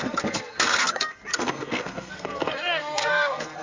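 Scuffling and rustling noise for about the first second, then several raised voices calling out, their pitch rising and falling.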